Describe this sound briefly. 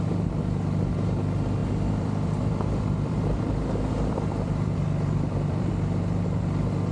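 A vehicle engine running at a steady speed: an even, low drone.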